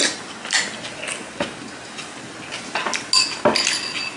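Spoon clinking against a ceramic cereal bowl: a handful of sharp clinks, some with a brief ring, the loudest pair about three and a half seconds in.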